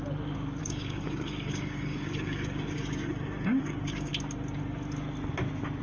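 Thin stream of tap water running into a small sink basin, over a steady low hum. A short click comes near the end.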